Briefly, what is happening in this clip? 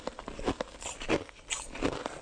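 A person biting and chewing chunks of hard white crushed ice close to a clip-on microphone: a continuous run of sharp crunches and cracks.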